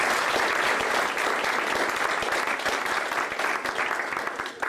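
Audience applauding, many hands clapping together, tapering off to a few last claps near the end.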